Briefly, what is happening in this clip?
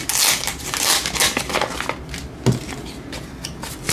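Paper perfume sample strips being handled and shuffled into a stack by hand: rustling and crinkling in irregular bursts.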